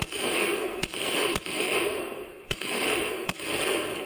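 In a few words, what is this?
pistol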